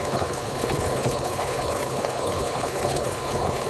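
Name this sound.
stand mixer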